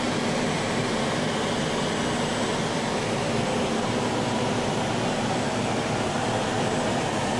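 Steady hiss and low hum of running machinery and air in a machine shop, with a faint low steady tone in it.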